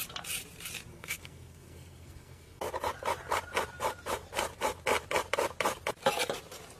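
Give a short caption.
Vegetables rasped on a flat metal grater in quick, rhythmic back-and-forth strokes.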